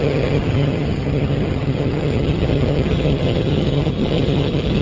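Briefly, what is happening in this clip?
Motor vehicle driving on a road.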